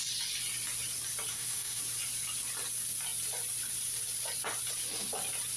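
Parboiled chicken livers sizzling steadily in hot butter and olive oil in a frying pan, with a wooden spoon scraping and knocking against the pan several times as they are stirred.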